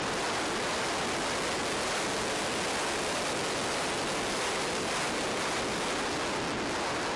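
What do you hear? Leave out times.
Loud, steady rush of air buffeting the microphone of a camera carried on a fast, low-flying craft, with no clear motor tone.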